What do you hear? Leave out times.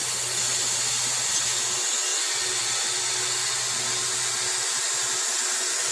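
Homemade knife-blade belt sander (belt grinder) running, its abrasive belt giving a loud, steady hiss.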